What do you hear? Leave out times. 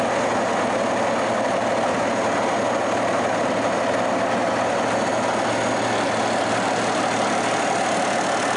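Caterpillar D9 bulldozer's diesel engine idling steadily.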